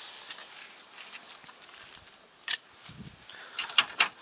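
Hard plastic clicks and a soft thump as a Subaru Outback's front grille is pressed back onto its clips: one click past halfway, a dull knock just after, then two sharp clicks close together near the end.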